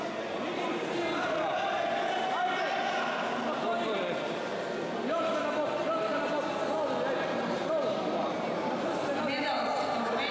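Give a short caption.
Several people's voices talking and calling out over one another without a break, heard in a large sports hall.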